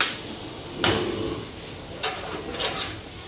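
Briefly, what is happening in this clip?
Kitchen handling sounds at a pot of fish curry on the stove: about a dozen short, irregular knocks and scrapes over a low steady background as a hand works ingredients into the curry.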